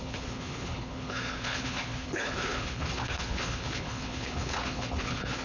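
Cloth or paper towel wiping and rubbing the front-panel display glass of a CD player, in short scattered strokes and rustles, over a steady low electrical hum.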